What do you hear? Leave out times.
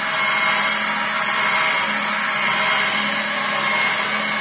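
Vertical slow juicer running steadily as it presses pineapple chunks, a continuous even motor hum.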